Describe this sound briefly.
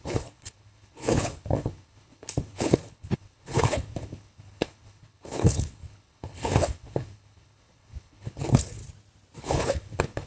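Cross-stitch needle and embroidery floss being drawn through evenweave fabric, stitch after stitch.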